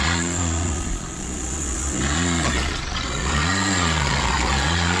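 An off-road 4x4's engine being revved up and down in repeated bursts, its pitch rising and falling about four times.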